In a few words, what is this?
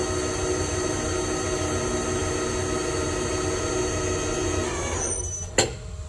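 tube bender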